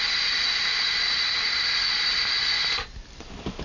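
Air hissing through the Hurricane V2 rebuildable tank's airflow holes, closed about halfway, during one steady inhale, with a faint high whistle over it. It stops about three seconds in. The whistle is the half-closed airflow making the tank a hint on the whistly side.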